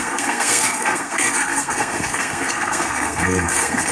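Pot of ramen noodles and diced tomatoes simmering on the stove with a faint boiling, sizzling sound, and a single sharp click about one and a half seconds in.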